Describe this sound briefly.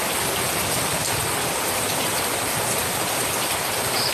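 Steady rain falling.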